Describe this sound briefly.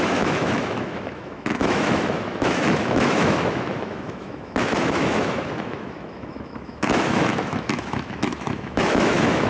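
85-shot single-ignition consumer fireworks cake firing shot after shot.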